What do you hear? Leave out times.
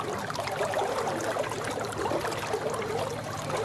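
Flowing water trickling and gurgling steadily, without a break.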